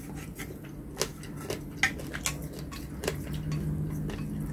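Wooden chopsticks clicking against a ceramic bowl of spaghetti, a few faint scattered taps while noodles are picked up.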